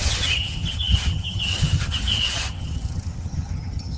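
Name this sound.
bird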